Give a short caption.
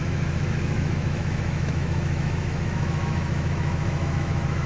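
Steady low hum of an idling vehicle.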